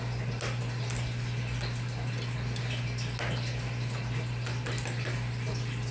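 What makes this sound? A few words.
toy figurine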